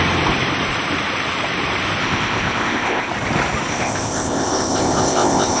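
Steady wash of surf and wind. From about four seconds in, a faint, quick ticking call repeats about five times a second.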